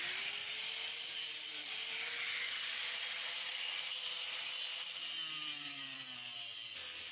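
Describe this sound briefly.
Cordless angle grinder with a cutting wheel spinning up with a rising whine.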